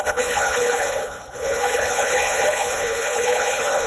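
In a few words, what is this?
steam whistle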